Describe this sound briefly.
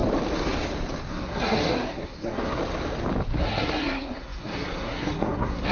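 Snowboard running down a groomed, hard-packed slope: the board's edges scraping over the snow in repeated surges, under wind noise on the action camera's microphone.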